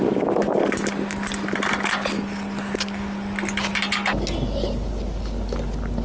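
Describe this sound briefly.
Hand tools working the bolts of a jockey wheel clamp on a steel trailer drawbar: scattered metal clinks, taps and knocks, with runs of rapid clicking in the later part.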